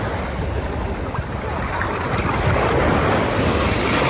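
Small sea waves lapping and washing over a sandy shoreline in shallow water, with wind rumbling on the microphone; a wave washes in louder near the end.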